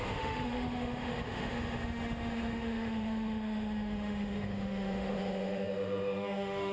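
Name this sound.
motorcycle engine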